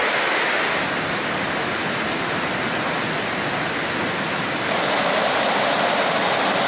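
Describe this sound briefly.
Rushing water of a small rocky stream running over riffles and cascades: a steady rush that changes in level and tone several times.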